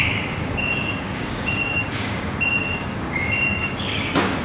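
Desktop 2D barcode scanner beeping as codes are read, a short high beep about once a second, each the scanner's signal of a successful read. A short knock near the end.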